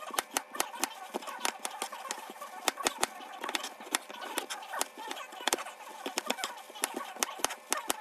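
Chef's knife chopping an onion on a cutting board: quick, sharp knocks of the blade hitting the board, about three to four a second at an uneven pace.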